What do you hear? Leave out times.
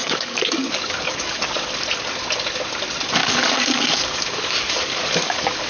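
Water splashing and trickling, dotted with many small clicks and knocks.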